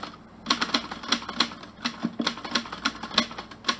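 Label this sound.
typewriter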